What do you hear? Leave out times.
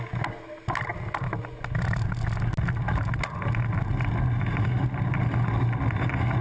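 Road bike rolling along tarmac.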